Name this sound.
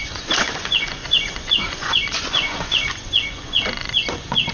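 bird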